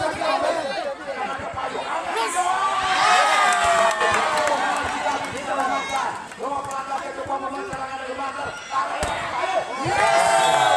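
Spectators at an outdoor volleyball match shouting and chattering, with a sharp smack of a ball being hit about nine seconds in. The crowd's shouting swells twice, loudest about three seconds in and again near the end as a point is won.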